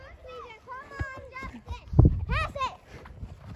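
Children calling out in high voices during play, with one dull low thump about halfway through.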